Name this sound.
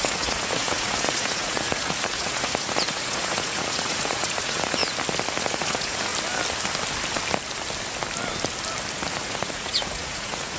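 rain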